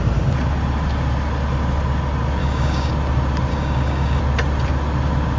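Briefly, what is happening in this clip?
Semi truck's diesel engine idling, heard from inside the cab: a steady low hum that steps to a different pitch a few times.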